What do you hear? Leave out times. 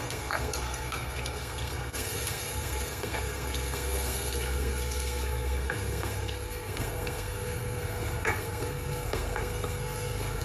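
A metal spoon clicking and scraping against a ceramic bowl as cooked rice is mixed with egg yolk.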